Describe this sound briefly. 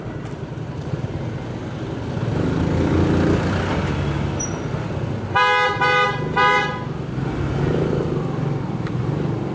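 Motor scooter riding in city traffic: its small engine running under wind on the microphone.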